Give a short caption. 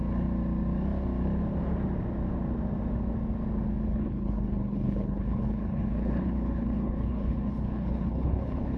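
Polaris Sportsman XP 1000 ATV's twin-cylinder engine through its stock exhaust, running steadily at trail speed with small rises and falls in throttle.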